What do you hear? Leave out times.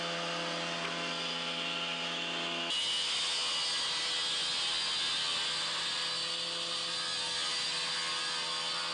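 Table saw running and ripping a wooden board, the blade's steady hum under a loud cutting hiss.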